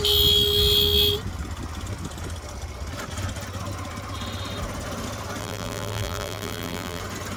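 A vehicle horn sounds once, a steady blast of about a second near the start. A steady low rumble of wind and road noise from riding runs beneath it.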